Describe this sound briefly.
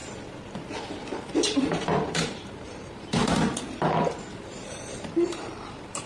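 Someone eating rice and fish curry by hand from a stainless steel plate: fingers mixing and scraping food against the metal, with chewing and mouth sounds. Scattered small clicks and knocks.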